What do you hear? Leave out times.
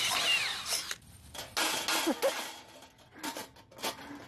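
Power drill running steadily while drilling a bolt hole through diamond plate.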